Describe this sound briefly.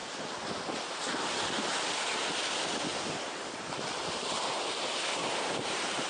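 Surf breaking on a sandy beach.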